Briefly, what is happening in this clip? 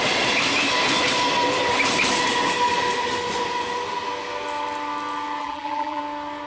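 Electric multiple unit suburban train passing close by: wheels clattering rapidly over rail joints under a loud steady rush, with a few faint sliding whines.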